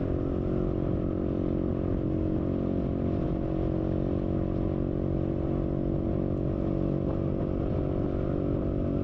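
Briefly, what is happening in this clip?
Motorcycle engine running at a steady cruising speed, a constant drone that barely changes in pitch, over wind and road noise.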